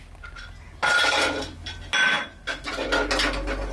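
Clattering and clinking of hard objects: two loud sharp knocks with a brief ringing tone, about a second and two seconds in, then several lighter clinks.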